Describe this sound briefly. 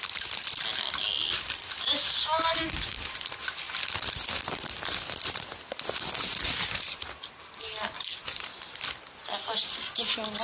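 Clear plastic bag crinkling and rustling in irregular bursts as small packets of glass beads are rummaged through and pulled out of it.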